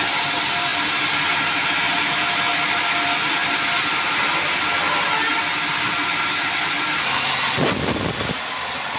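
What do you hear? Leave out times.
Band sawmill running: a steady mechanical drone with a few steady whining tones, its sound changing abruptly a few times.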